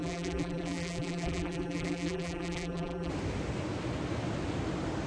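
A large waterfall's steady rush of falling water, an even unbroken noise.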